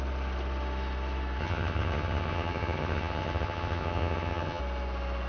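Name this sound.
skid steer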